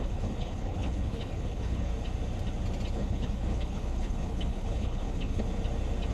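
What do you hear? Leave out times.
Semi-truck diesel engine idling, a steady low rumble heard from inside the cab.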